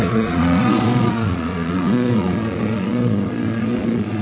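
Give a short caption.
Arctic Cat two-stroke snowmobile engine held at high revs as the sled skims across open water, its pitch wavering.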